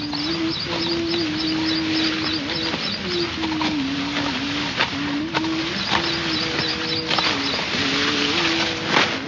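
Sharp snaps of a hand sickle cutting through green fodder stalks, four strokes, the last near the end the loudest. Behind them, a bird chirps in quick repeated notes.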